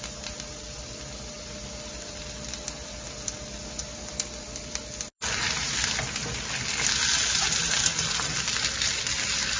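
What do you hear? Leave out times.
Lettuce-and-gochujang pancakes (sangchu jangtteok) frying in oil in a pan, sizzling steadily with small crackles and pops.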